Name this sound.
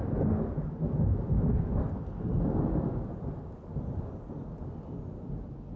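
wind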